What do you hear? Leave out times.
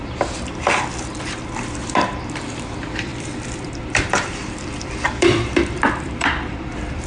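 Raw seasoned chicken pieces being mixed by hand in an aluminium baking tray: irregular sharp knocks and clacks as the pieces and fingers hit the metal tray, over a faint steady hum.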